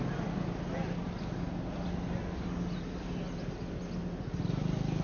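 A vehicle engine idling steadily with a low hum that turns into a fast, even throb near the end.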